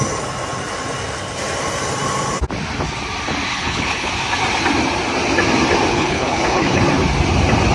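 Sydney Trains Waratah double-deck electric train running past along the platform, growing louder over the last few seconds as it draws level. An abrupt cut about two and a half seconds in breaks off an earlier steady train sound.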